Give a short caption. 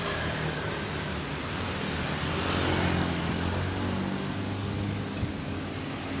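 Motor vehicle engine noise from passing traffic, a low rumble that swells and fades several times.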